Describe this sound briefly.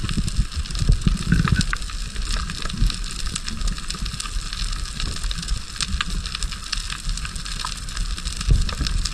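Underwater reef sound: a steady crackle of countless tiny clicks, typical of snapping shrimp, over an irregular low rumble and thumps of water moving past the submerged microphone.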